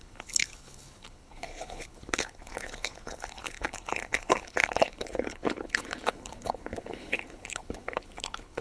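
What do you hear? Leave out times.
Close-miked eating of ice cream cake.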